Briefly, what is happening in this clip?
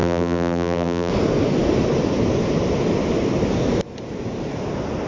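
Surf breaking and washing up a sandy beach, a steady loud rush, with wind on the microphone.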